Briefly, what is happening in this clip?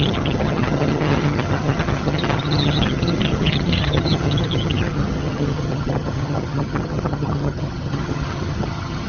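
Wind buffeting the microphone on a moving vehicle, a dense rumbling roar.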